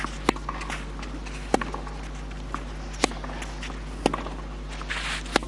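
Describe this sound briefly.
Tennis rally on a clay court.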